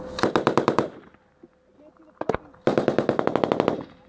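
Automatic machine-gun fire in two bursts: a short one of about six rounds near the start, a couple of single shots, then a longer burst of about a dozen rounds from about three seconds in, at roughly ten rounds a second.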